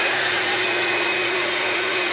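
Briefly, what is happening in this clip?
Hot air brush dryer running steadily: an even rush of blowing air with a steady motor hum under it.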